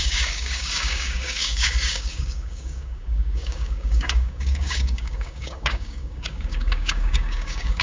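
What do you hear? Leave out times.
Clear plastic wrapping being torn open and crinkled off a flat-pack wooden model kit, with scattered clicks and rustles of card and paper.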